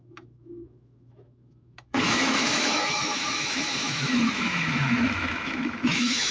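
Nutribullet blender switched on about two seconds in after a few light clicks at its control panel, its motor running loud and steady as it purées cashews, garlic, lemon juice and olive oil into a sauce. About six seconds in the motor briefly drops and comes straight back up.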